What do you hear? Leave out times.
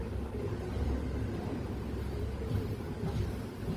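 Passenger train of LHB coaches rolling past a platform: a steady low rumble of wheels on rails.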